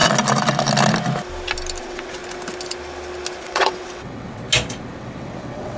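Rattling and rustling of a computer expansion card and its grey ribbon cable being handled for about a second and a half. Then a faint steady hum, broken by two sharp clicks about a second apart.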